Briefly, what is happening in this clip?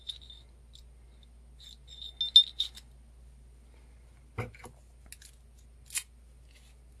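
Small metallic clicks and clinks of a steel ignition lock cylinder and its key being handled.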